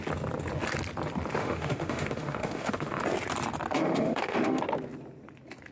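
Scraping and clattering of a white tubular pipe frame moved over dry, gritty ground, mixed with footsteps on the dirt. It is loudest about four seconds in and dies down near the end.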